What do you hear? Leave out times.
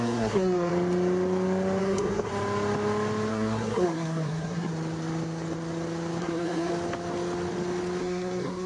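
Car engine heard from inside the cabin while pulling away and accelerating.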